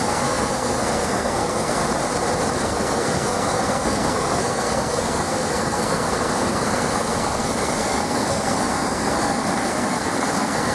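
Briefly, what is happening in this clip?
Squirrel-cage blower fan from an air handler, driven by a convertible motor wired at 3/4 horsepower, running steadily and throwing out a loud rush of air.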